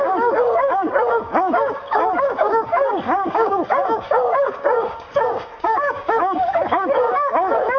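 Several hounds barking and baying without a break at a black bear treed above them, many barks overlapping. This is the tree bark hounds keep up while the bear stays treed.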